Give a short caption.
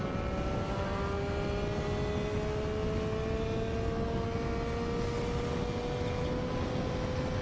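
Triumph Street Triple 675's inline-three engine pulling at highway speed under a heavy rush of wind, its pitch climbing slowly in gear.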